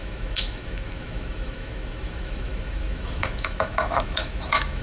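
Makeup cases and tools being handled and set down: one sharp click, then a quick run of about seven plastic clicks and clacks, the last the loudest.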